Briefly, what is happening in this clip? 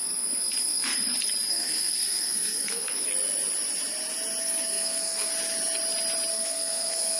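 Small electric motor driven by a Shihlin SE2 variable-frequency drive starting and running.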